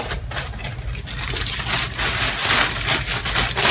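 Thin clear plastic packaging bag crinkling in irregular bursts as it is handled, louder in the second half.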